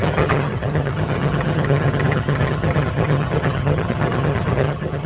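A vehicle engine turned over from the ignition key at the start position: a fast, even mechanical rhythm that starts suddenly, keeps going for about six seconds, then dies away.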